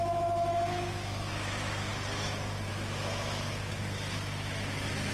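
A horn sounds one steady note for about a second and a half. Then cars drive past over the railway level crossing with a steady rush of engines and tyres.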